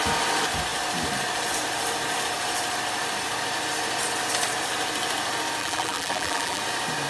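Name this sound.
film projector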